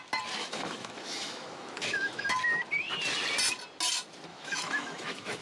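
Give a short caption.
Bricklayer's steel trowel knocking, tapping and scraping on concrete blocks and mortar as blocks are bedded in: an irregular run of sharp clinks and knocks.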